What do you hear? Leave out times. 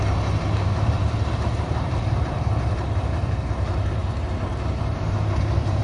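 Heavy construction-machine diesel engine running steadily, a low even hum that does not rise or fall.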